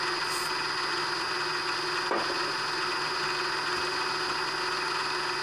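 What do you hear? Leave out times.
Vertical milling machine running, its 5/8-inch end mill cutting a slot in a metal plate under hand feed.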